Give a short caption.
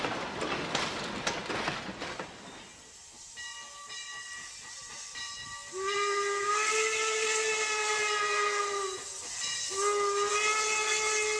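Open excursion cars and a wooden caboose rolling past on the rails, a steady rumble with wheel clicks. After a break.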